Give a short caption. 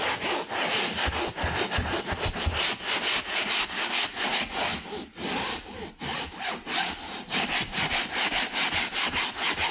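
Stiff hand brush scrubbing fabric sofa upholstery in fast, even back-and-forth strokes.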